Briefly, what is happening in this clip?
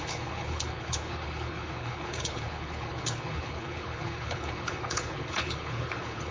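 Chainsaw chain clinking and rattling as it is worked around a guide bar by hand: scattered light metallic clicks.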